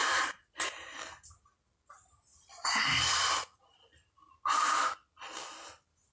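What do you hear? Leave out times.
A man's heavy, laboured breathing under the strain of a long set of push-ups.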